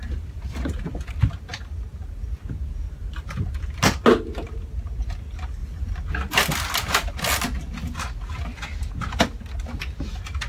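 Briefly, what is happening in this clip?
Scattered plastic clicks and knocks from Nerf blasters being handled, primed and fired.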